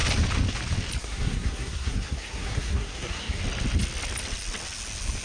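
Mountain bike descending a dirt singletrack at speed: tyres rolling over dirt and roots, with scattered knocks and rattles from the bike, and wind buffeting the microphone as a heavy low rumble.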